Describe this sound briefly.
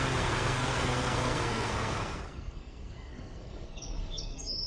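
Steady low engine hum, like a truck idling, dubbed over die-cast Dinotrux toy vehicles.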